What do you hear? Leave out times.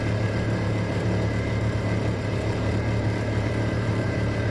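A vehicle's engine droning steadily while driving, heard from inside the cabin, with a strong low hum and an even level throughout.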